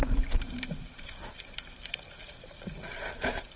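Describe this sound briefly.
Muffled underwater water noise picked up through a GoPro's waterproof housing.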